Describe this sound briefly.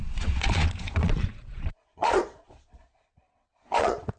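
Wind buffeting the microphone over rushing surf.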